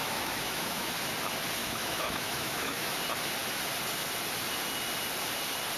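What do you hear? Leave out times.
Heavy storm rain pouring down steadily with wind, an even rushing hiss.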